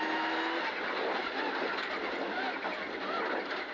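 Rally car engine holding a steady high-rev note, then going off the throttle just under a second in as the car slows hard from about 110 to under 80 km/h. After that there is mainly tyre and road noise on the snowy gravel.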